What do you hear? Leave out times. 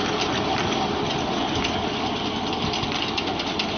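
Tractor-drawn F209 potato digger at work: steady clattering and rattling of its rod-chain elevator shaking potatoes and soil, with the tractor engine running underneath.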